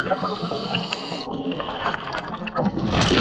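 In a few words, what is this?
bubbles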